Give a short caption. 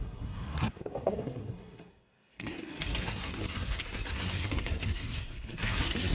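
Mountain bike riding fast down a gravel trail: tyres crunching and rattling over loose gravel, with wind buffeting the camera microphone.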